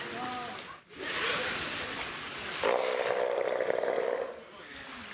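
Steller sea lion giving one loud, harsh, pulsing roar lasting nearly two seconds, starting about two and a half seconds in, with water splashing from swimming sea lions.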